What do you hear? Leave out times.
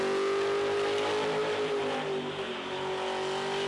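HSV Clubsport V8 held at high revs during a burnout, its rear tyres spinning and squealing.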